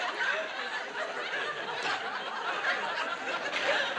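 Studio audience laughing.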